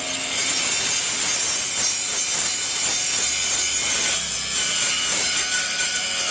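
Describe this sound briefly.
DeKton M21-CS05BL brushless 21 V cordless circular saw with a multi-purpose carbide-tipped blade, cutting through a thick steel pipe.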